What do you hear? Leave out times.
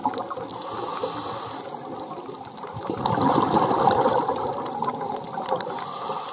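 Scuba diver breathing through a regulator underwater: a thin hiss on each inhale.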